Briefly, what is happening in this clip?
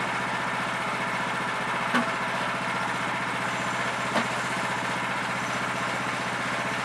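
Gas engine of a Woodland Mills portable bandsaw mill idling steadily, the blade not cutting.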